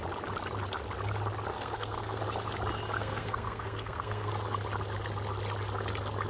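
Tamarind fish gravy (kuzhambu) bubbling at a boil in the pot, with many small pops over a steady low hum.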